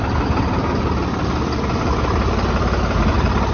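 Tractor diesel engine running steadily at low speed, a dense even low pulsing.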